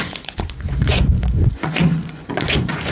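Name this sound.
slime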